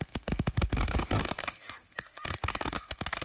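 Firecrackers going off in a rapid, irregular string of sharp cracks, about ten a second, coming thickest and heaviest around the middle.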